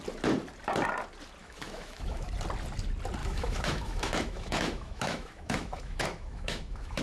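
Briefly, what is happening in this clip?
Laundry being washed by hand in a stone washing pool.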